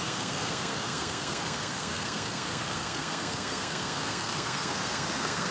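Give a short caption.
Waterfall.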